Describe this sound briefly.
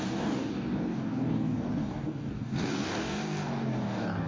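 Mercedes-Benz G-Class engine revving and accelerating, its pitch rising and falling a few times.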